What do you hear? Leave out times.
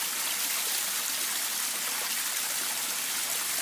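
Small garden rock waterfall splashing and trickling steadily into a koi pond.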